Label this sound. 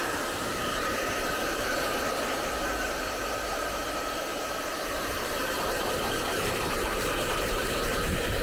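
hair dryer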